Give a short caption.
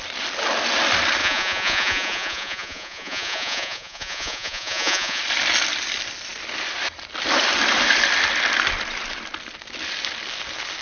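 Sponges full of thick shampoo suds squeezed by hand in soapy water.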